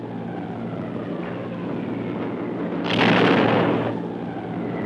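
Piston-engined bomber engines droning steadily while bombs drop. Several thin whistling tones glide downward, and a burst of rushing noise lasting about a second comes about three seconds in.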